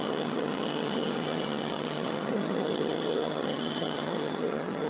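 Indistinct voices over a steady background din, with a faint, steady high-pitched whine running through it.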